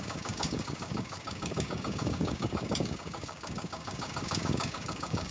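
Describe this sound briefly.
Fishing boat's engine running steadily with a fast, even chugging beat.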